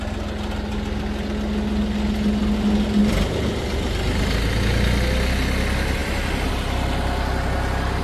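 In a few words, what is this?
diesel engine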